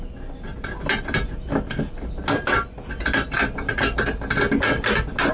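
A screw being turned by hand in a hole of a sheet-metal drive cage: a rapid, irregular run of ticking clicks as the thread rasps against the metal edge, with a faint metallic ring.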